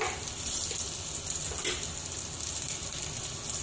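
Hot oil sizzling steadily in a pan around garlic cloves, mustard seeds and cumin seeds, frying as a tempering (phodni), with a couple of faint pops.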